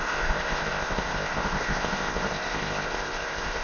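BERNINA 770 QE sewing machine running steadily at slow speed, stitching a decorative stitch through fabric.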